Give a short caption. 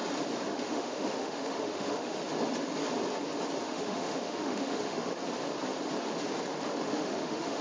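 Water gushing up out of the ground at a street sinkhole and splashing onto the flooded pavement.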